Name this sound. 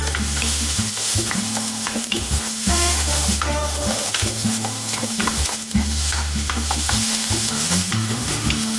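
frying pan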